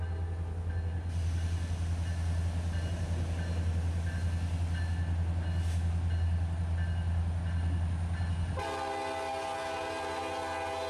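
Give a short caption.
Horn of the lead locomotive, an EMD SD70M-2, sounding the grade-crossing signal.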